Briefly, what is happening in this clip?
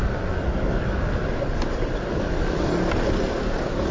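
Steady engine and road noise of a vehicle driving along a road, an even low rumble.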